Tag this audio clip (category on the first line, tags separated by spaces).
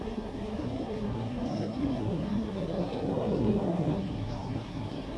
Soundscapes > Nature
data-to-sound soundscape modified-soundscape artistic-intervention sound-installation Dendrophone field-recording weather-data phenological-recording nature natural-soundscape raspberry-pi alice-holt-forest